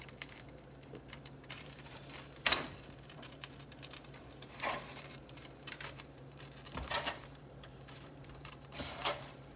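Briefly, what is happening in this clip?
A few sharp knocks and taps at a nonstick frying pan as sliced lemongrass is added.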